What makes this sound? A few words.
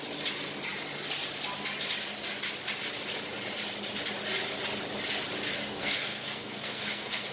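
chain hoist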